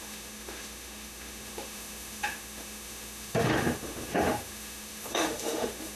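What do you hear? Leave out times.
Cumin seeds, ginger-garlic paste and a dried red chili frying in oil in a sauté pan with a quiet, steady sizzle.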